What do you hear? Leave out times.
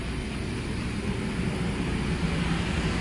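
Steady outdoor background noise, mostly a low rumble with some hiss.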